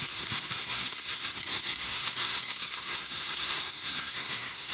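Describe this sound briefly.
Stick welding arc crackling and hissing steadily as the electrode burns along the weld.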